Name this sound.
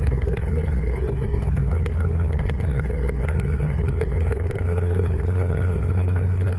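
motorcycle engine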